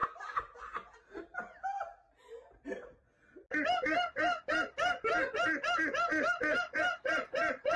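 People laughing, fading into a short lull; then, about three seconds in, a man's loud, high-pitched laugh starts, repeating in an even rhythm about four times a second.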